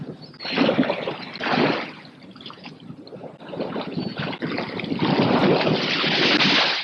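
Wind and sea rushing past a sailing ship under way, coming in surges, with a long, loud swell near the end that drops away suddenly.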